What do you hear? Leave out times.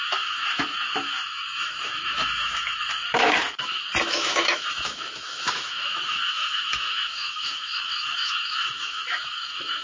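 Broken corrugated fibre-cement roof sheets clattering and crashing as they are thrown down and stacked, with about half a dozen loud crashes and smaller knocks between them. Under it, a steady high chorus of calling creatures.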